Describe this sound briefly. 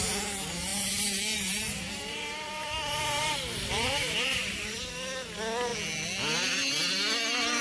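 Small two-stroke petrol engine of a 1/5-scale RC car running and revving, its pitch wavering up and down throughout.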